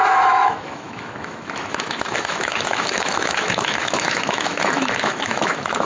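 Audience applauding, a dense patter of many hands clapping that builds up about one and a half seconds in. Before that, a loud held sound cuts off abruptly just under half a second in.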